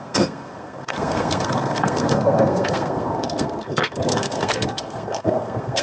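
One hammer tap on the stabilizer bar end link's mount just after the start. Then scattered metallic clicks of a ratchet and socket on the link's bolt, over a steady low rush.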